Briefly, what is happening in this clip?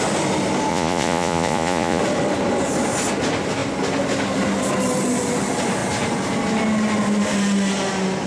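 Electric multiple-unit suburban train pulling in and braking to a stop at the platform, its traction motors whining in tones that fall in pitch as it slows.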